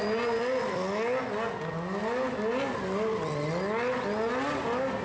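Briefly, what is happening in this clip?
Sport motorcycle engine revved hard during a smoky rear-tire burnout.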